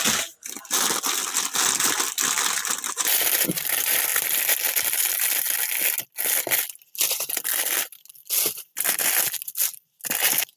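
Plastic instant-noodle packets crinkling and rustling as a hand moves them around in a cardboard box. Steady for about six seconds, then in short stretches broken by brief silences.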